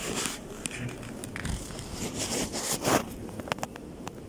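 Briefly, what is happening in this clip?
Handling noise: scattered light clicks and rustles from a handheld phone and clothing while walking, over a faint steady low hum.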